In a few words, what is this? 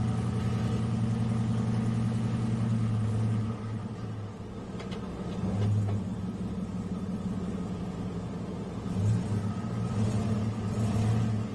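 car engine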